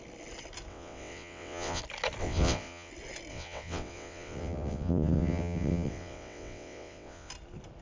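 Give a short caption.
BMX bike rolling over a flagstone path: a steady low rumble from the tyres and frame.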